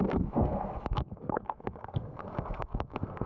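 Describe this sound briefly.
Water sloshing, gurgling and splashing around a GoPro as a snorkeller swims, the camera dipping in and out of the surface. Scattered knocks and clicks come from handling the camera housing and speargun.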